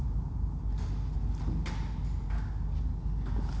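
A steady low background rumble, with a few faint light taps and clicks as the vinyl boat wrap is handled.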